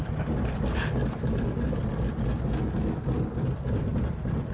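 The Fox Moth's de Havilland Gipsy Major engine ticking over at idle with power off, a steady low rumble, as the biplane rolls out on a grass strip just after a three-point touchdown.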